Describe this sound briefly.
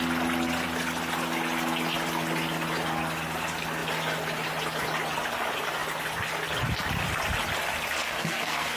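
Steady trickling of running water.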